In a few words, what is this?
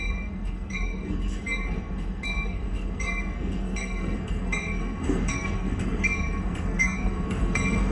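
freight train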